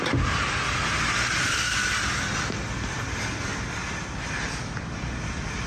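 A pickup truck door shut at the start, two quick thuds, then a steady hissing rush of background noise that eases off a little after a couple of seconds.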